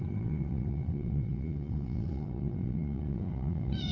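A kitten meows once near the end, a short high call that falls in pitch, over a steady low rumble.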